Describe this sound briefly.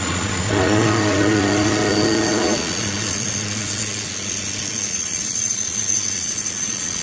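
CSX freight train passing close.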